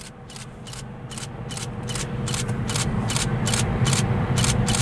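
Freight-train diesel locomotives rumbling under power, growing steadily louder, with a steady hum and a regular sharp clicking about four times a second.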